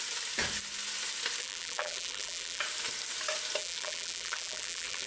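Chopped onions sizzling in hot oil in a stainless steel pot, a steady loud hiss, while a wooden spoon stirs them and knocks against the pot and jug in short clicks, with one heavier knock about half a second in.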